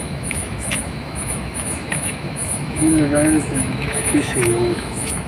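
Crickets chirping in short high-pitched pulses about twice a second, with faint voices in the background about halfway through.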